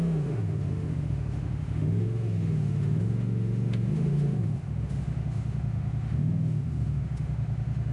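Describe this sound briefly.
Four-door side-by-side UTV's engine revving up and down in two long surges as it pulls its way up a rock ledge.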